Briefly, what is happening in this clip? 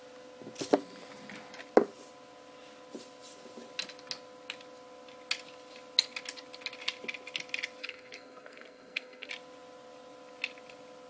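Irregular plastic clicks and knocks of a large Transformers Dark of the Moon Ultimate Optimus Prime toy being handled, its parts moved and clicked into place, with a few louder snaps. A steady hum runs underneath.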